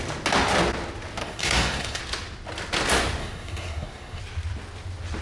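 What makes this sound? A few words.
plastic wrap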